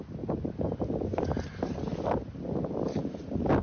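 Wind buffeting the camera microphone, an uneven low rumble that grows stronger near the end.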